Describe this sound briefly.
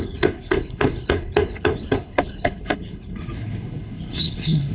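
A wood chisel is struck repeatedly, biting into a board.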